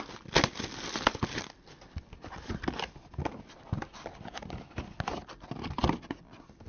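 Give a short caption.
Cardboard trading-card boxes and their wrapping being handled and opened.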